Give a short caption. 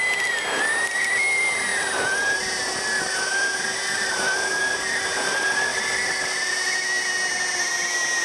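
Electric ducted fan of an FMS L-39 Albatros RC jet, heard from on board, whining steadily with a slightly wavering pitch.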